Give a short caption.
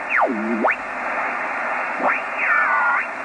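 Yaesu FR-101S shortwave receiver tuning across the band: a steady hiss of band noise with several signals and distorted voices sliding quickly in pitch as the dial sweeps past them.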